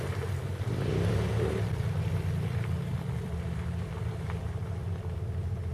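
Hummer H3's 3.7-litre inline-five engine running under load through a Magnaflow performance exhaust as the truck pushes through deep mud. Its note rises about a second in, then holds steady.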